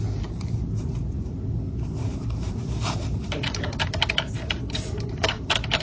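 Typing on a computer keyboard: runs of quick key clicks that come thickest in the second half, over a steady low hum.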